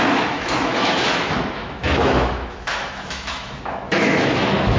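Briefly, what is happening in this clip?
Thuds and knocks with a dense clatter as a fibreglass boat hull is worked on while it hangs from chain hoists.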